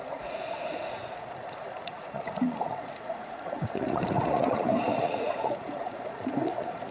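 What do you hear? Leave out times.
Scuba diver breathing through a regulator underwater.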